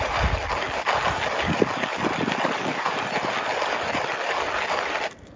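Hand-crank manual coffee grinder grinding whole coffee beans: continuous grinding from the turning burrs, with a short break about five seconds in.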